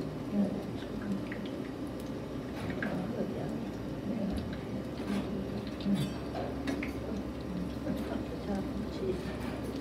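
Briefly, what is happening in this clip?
Zucchini fritters frying in shallow oil in a frying pan: a faint, steady sizzle with irregular small crackles and spits, and now and then the light scrape or tap of a metal spatula as the fritters are turned.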